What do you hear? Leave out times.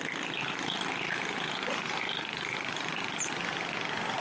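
Road traffic, mostly motorbikes with a few cars, passing on a bridge roadway, a steady mixed drone.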